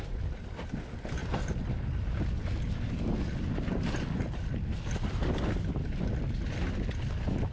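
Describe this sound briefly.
Mountain bike descending a rough dirt trail at speed: wind buffeting the microphone over tyre noise, with many short rattles and knocks from the bike over the ground.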